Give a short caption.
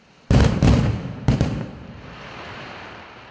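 Fireworks display: a dense crackling barrage and a quick volley of bangs.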